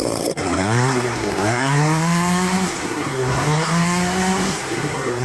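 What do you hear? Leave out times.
Small two-stroke engines on a homemade motorized bicycle running at a steady high speed.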